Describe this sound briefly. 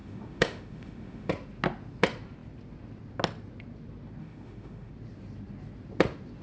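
Wooden chess pieces set down on the board and chess clock buttons pressed in a fast blitz game.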